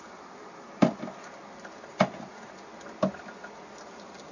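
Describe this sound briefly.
Irregular sharp knocks and ticks.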